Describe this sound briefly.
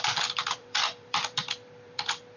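Computer keyboard typing in bursts of quick keystrokes, with pauses between groups.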